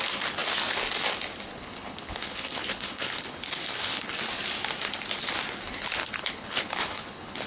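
Plastic courier bag crinkling and crackling in short bursts as it is handled and cut open with scissors.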